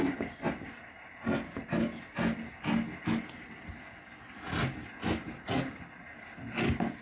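Scissors snipping through several folded layers of fabric: a run of short, crisp cuts coming in uneven groups, with a pause of about a second midway.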